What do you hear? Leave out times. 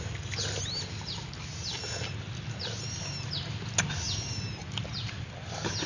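Small birds chirping over and over in short arched calls.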